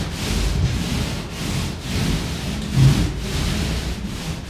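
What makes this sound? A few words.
paint roller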